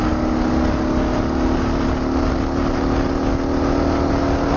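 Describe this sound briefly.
Adventure motorcycle's engine running at cruising speed under wind noise and road rumble from a gravel road.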